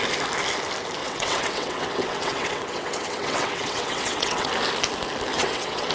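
Thick chilli sauce sizzling and bubbling in a frying pan as fried paneer cubes are stirred through it with a silicone spatula, a steady hiss with scattered small ticks and clicks.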